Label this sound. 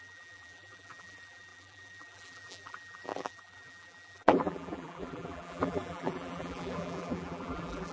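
road traffic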